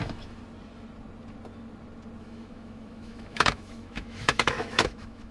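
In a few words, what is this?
camper window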